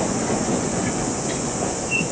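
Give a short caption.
Narrow-gauge train running along the track, its wheels clicking over rail joints, with a few short, faint high squeaks.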